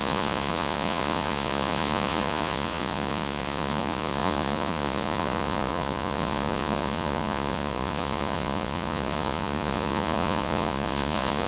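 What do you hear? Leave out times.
Rain falling on the roof and windshield of a 2010 Kia Cerato, heard from inside the cabin as a steady, even hiss.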